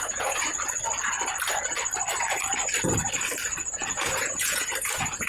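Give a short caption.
Close-miked eating sounds: wet chewing and sharp mouth clicks as a mouthful of puffed fried bread is chewed, with soft tearing of the bread by hand. Scattered clicks.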